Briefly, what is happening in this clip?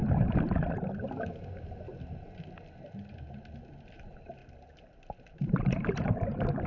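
Scuba diver breathing through a regulator, heard underwater.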